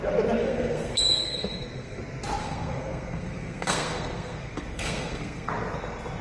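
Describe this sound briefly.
Badminton doubles play in a large hall: rackets striking the shuttlecock in sharp, irregular hits, with short squeaks of court shoes on the wooden floor and an echo off the hall walls.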